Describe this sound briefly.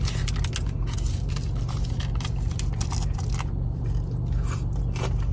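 A person biting into and chewing crispy spicy fried chicken close to the microphone, with crunches of the fried breading coming in several clusters between quieter chewing.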